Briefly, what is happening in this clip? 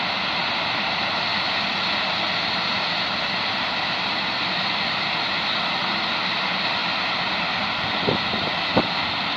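Freight train hauled by two diesel locomotives passing across the field: a steady running noise of the locomotives and rolling wagons.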